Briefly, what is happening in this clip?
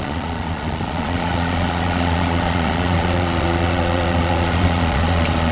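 Hitachi ZAXIS 200 hydraulic excavator running steadily as it digs and swings. A few sharp knocks of the bucket and rubble come through.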